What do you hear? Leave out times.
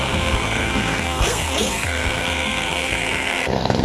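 Two-stroke petrol chainsaw running and cutting into an oak block, its engine revving up and down.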